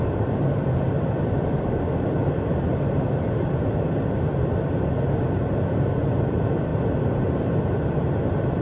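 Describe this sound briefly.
Steady in-flight cockpit noise of an Eclipse 500 very light jet: the constant hum of its twin Pratt & Whitney PW610F turbofans blended with the rush of air, with a faint steady high tone over it.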